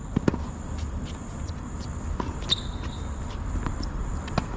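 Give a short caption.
Tennis rally on a hard court.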